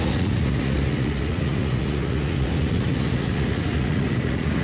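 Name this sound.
motorcycle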